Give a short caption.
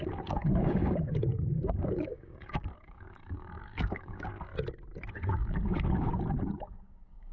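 Scuba diver's breathing heard underwater.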